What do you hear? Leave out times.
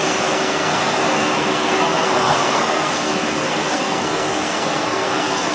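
Steady din of heavy machinery and traffic.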